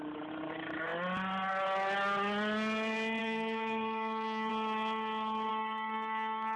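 Scooter engine at full throttle: its pitch climbs quickly about half a second in, then holds at a high, steady note.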